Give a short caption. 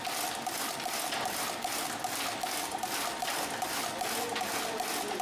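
Automatic glove knitting machine running, its knitting carriage traversing the needle bed with a rapid, even mechanical clatter.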